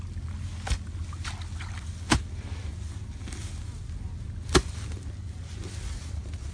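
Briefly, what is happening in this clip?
Hands plucking and rubbing scorched feathers off a singed bird carcass in a wicker basket: soft, scattered scraping and rustling.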